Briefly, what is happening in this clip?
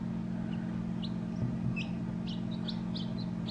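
Newly hatched chicks peeping.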